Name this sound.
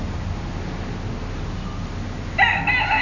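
rooster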